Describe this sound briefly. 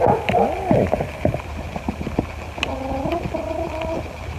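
Chickens calling in low, drawn-out calls.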